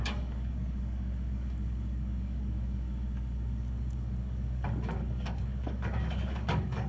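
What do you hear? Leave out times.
Kubota KX121-3 mini excavator's diesel engine running steadily.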